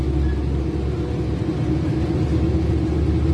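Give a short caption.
Scania N230UD OmniCity double-decker bus under way, heard from inside the cabin: its diesel engine drones steadily, the low note stepping up or down several times as engine speed changes, with road noise underneath.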